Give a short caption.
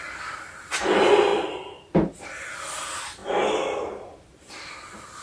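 A person blowing up a large clear 24-inch Belbal latex balloon by mouth.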